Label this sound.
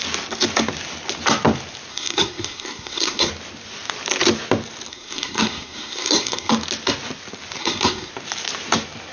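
slime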